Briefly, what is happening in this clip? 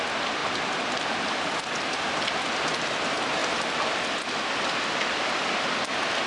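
Heavy thunderstorm rain pouring steadily.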